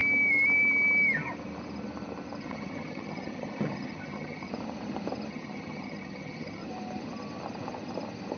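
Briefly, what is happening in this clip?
A bull elk bugling.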